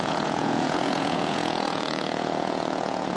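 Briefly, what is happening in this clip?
Racing lawn mower engines running at high revs, a loud steady engine sound with little change in pitch.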